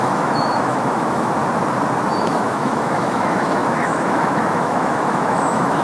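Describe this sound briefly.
Outdoor ambience: a steady distant background noise with a few faint, short, high bird chirps scattered through it.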